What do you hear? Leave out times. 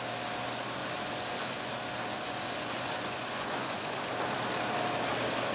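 Case IH combine harvester running while cutting soybeans, heard from inside the cab: a steady dense rushing hiss of the machine with a faint steady whine.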